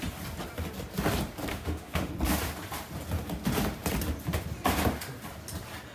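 A dog's paws thudding and scrabbling on leather sofa cushions as it runs and jumps along the sofas, a run of irregular thuds and scuffs that thin out near the end.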